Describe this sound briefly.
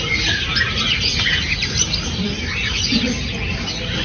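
Many caged songbirds chirping and calling at once: a dense, unbroken chatter of short high calls.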